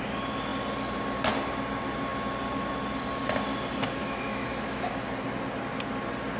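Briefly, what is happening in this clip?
Steady hum of shop ventilation or machinery.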